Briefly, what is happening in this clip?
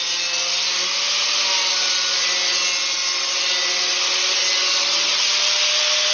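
Handheld power sanding of a wooden cabin box's edges.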